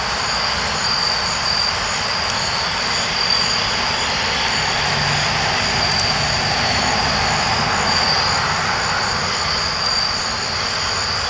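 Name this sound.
cricket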